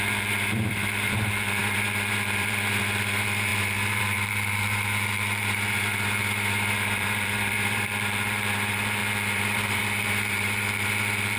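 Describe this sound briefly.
Simonini two-stroke paramotor engine running steadily at cruise power with its propeller.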